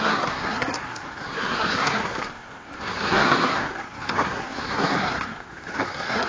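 Small lake waves washing onto the shore, a swell of surf about every second and a half, cutting off abruptly near the end.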